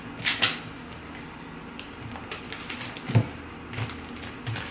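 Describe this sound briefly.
Sticker sheets and paper cards being handled and sorted on a desk: irregular rustles, flicks and light taps.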